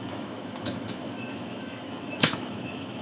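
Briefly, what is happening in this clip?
Irregular clicking from a computer mouse and keyboard.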